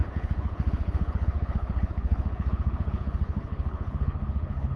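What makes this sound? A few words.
motorcycle engine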